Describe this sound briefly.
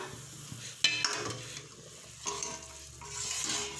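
Chicken soup boiling hard in an open metal wok over a gas flame: a steady bubbling hiss that swells and fades.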